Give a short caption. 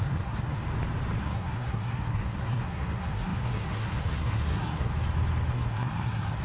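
Steady outdoor background noise.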